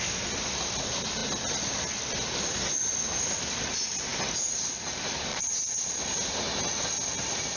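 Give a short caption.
Bangladesh Railway intercity passenger coaches passing close by on the adjacent track: a continuous rumble and rattle of steel wheels over the rails, with brief high-pitched wheel squeals now and then.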